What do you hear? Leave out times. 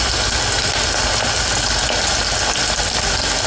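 Sticks of cheese-and-parsley dough frying in hot vegetable oil: a steady sizzle with scattered pops and crackles.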